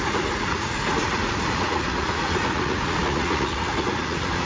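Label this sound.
freight train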